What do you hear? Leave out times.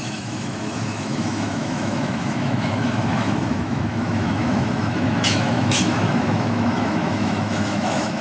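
Double-stack intermodal container train rolling past at trackside: the steady rolling noise of its well cars' wheels on the rails.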